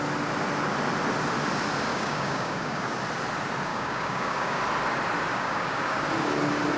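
Steady rushing wash of noise from a sound-and-light art installation's soundtrack, played through loudspeakers in a large stone hall. Faint held low notes sound under it near the start and return about six seconds in.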